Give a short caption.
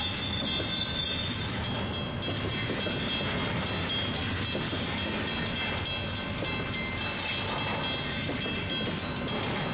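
Double-stack intermodal freight train rolling steadily through a grade crossing, its cars' steel wheels running on the rails. Over it, the crossing's WCH mechanical bell rings on without a break.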